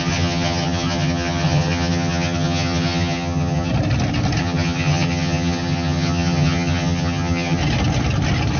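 Pontiac GTO V8 engine running at low speed through its dual exhaust as the car rolls past and pulls slowly away, a steady low exhaust note with no hard revving.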